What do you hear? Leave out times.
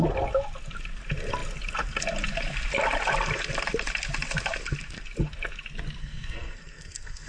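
Water heard underwater.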